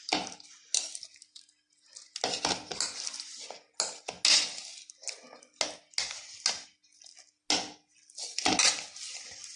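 Metal fork clinking and scraping against a ceramic bowl while stirring cream cheese and chopped ham, with a dozen or so sharp, irregular taps.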